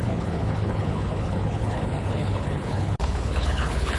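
Steady outdoor traffic rumble and hiss. It drops out for an instant about three seconds in and comes back with a deeper rumble.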